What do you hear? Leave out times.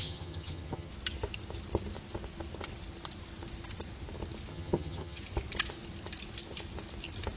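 Wood fire crackling: irregular sharp pops and snaps over a low, steady rumble of burning.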